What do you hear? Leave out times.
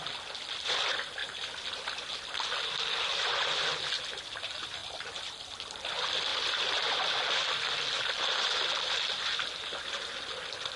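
African elephants drinking at a waterhole.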